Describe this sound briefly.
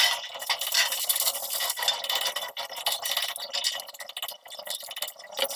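White PP-R plastic water pipes and fittings being handled, knocking and scraping against each other in scattered clicks and knocks, a few of them louder.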